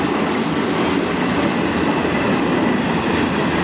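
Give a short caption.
Freight cars of a long manifest train rolling past close by: a steady, loud rumble and clatter of steel wheels on the rails.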